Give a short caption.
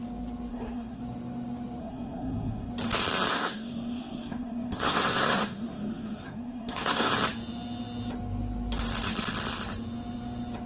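Wire-feed welder tack welding a thin sheet-steel patch panel.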